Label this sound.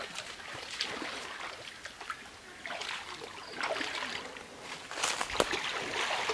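water splashing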